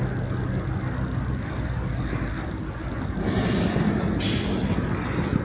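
Steady low background hum with a rushing noise, as of machinery running, and a few faint swishes and scuffs about halfway through.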